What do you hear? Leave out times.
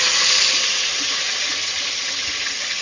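A marinated fish steak sizzling as it is laid into hot oil in an aluminium kadai.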